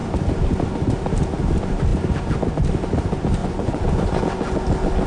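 Dense low rumbling noise crowded with rapid, irregular clicks and knocks, with a faint steady hum underneath: an abstract noise soundtrack.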